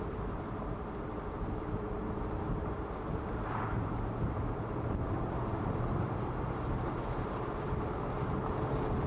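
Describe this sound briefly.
Shelby GT500's supercharged V8 heard from inside the cabin under tyre and wind noise.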